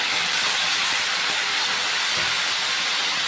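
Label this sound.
frying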